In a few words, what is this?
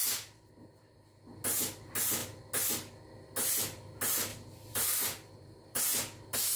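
steam iron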